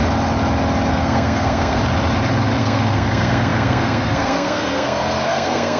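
Two drag-race cars' engines idling at the starting line, then revving with a rising pitch about four and a half seconds in as they build toward the launch.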